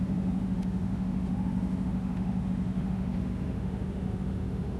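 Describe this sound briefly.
A steady low mechanical hum that slowly swells and eases in loudness.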